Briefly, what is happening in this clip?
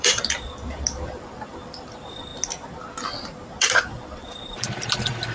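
A spoon clinking against a bowl while scooping and stirring cornflakes in yogurt.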